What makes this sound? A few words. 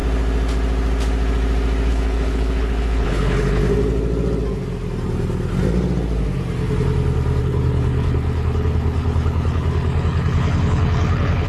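car engine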